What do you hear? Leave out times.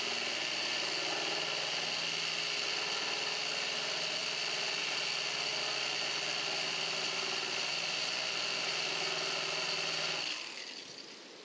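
Corded DeWalt electric drill running at a steady speed as its bit grinds a hole through aquarium glass, with a steady high whine.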